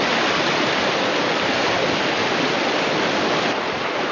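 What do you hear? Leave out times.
Shallow creek rapids.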